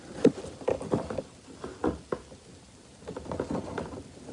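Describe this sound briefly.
Handling noise from a phone held in the hand.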